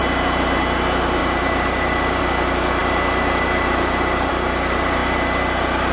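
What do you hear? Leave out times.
TimberKing 2000 portable band sawmill running steadily, its blade sawing through a white willow log; the engine and cutting blade keep an even, unbroken sound.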